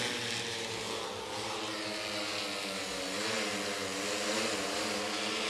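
A multirotor agricultural spraying drone's propellers running in flight: a steady, many-toned hum whose pitch wavers slightly up and down as the motors adjust their speed.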